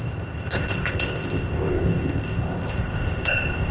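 A spatula stirring a thick dal mixture in a bowl, scraping and clinking against the bowl's side a few times. The sharpest clink comes about half a second in, and one about three seconds in rings briefly.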